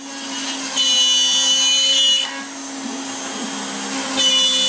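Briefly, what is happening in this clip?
CNC router spindle running with a steady pitched whine while its bit cuts wood. It starts with short intermittent bursts.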